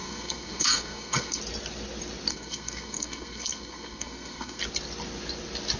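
A person chewing chitterlings close to the microphone: soft, wet mouth clicks and smacks, with one sharper click about a second in.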